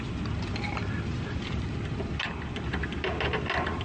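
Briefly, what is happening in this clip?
Irregular metallic clicks and taps of a screwdriver, screw and hard start kit against the sheet-metal control panel of an air conditioner condensing unit as the hard start kit is screwed back in place, over a steady low background noise.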